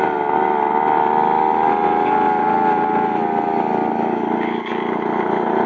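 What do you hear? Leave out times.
Petrol brush cutter (shaft-type grass trimmer) running steadily while cutting grass, its engine note wavering slightly in pitch.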